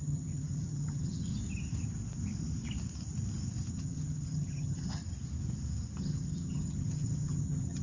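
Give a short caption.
Steady high-pitched insect chirring over a low rumble, with a few faint light clicks.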